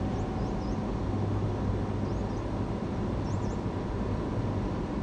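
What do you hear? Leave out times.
Steady hum with a faint high whine from an SBB Re 460 electric locomotive standing with its Interregio train, with short bird chirps now and then.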